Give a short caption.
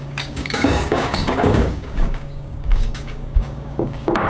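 Kitchen utensil clatter: a few scattered knocks and scrapes.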